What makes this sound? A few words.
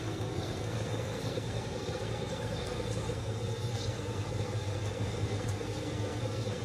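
diesel railcar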